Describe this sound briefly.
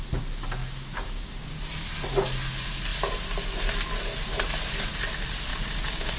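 Julienned ginger and minced garlic sizzling in hot oil in a nonstick wok, stirred with a wooden spatula.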